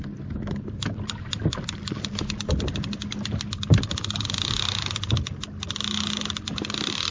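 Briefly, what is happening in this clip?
A conventional fishing reel's drag going off as a hooked fish takes line. Separate clicks speed up into a continuous high whine that holds as the line pays out.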